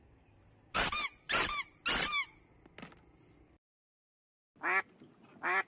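Rubber duck squeeze toys squeaked three times in quick succession, then, after a short gap, a mallard duck quacking twice.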